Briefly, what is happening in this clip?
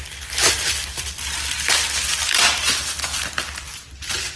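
Plastic packaging bag being crinkled and torn open by hand: a run of rustling with several sharp crackles and rips.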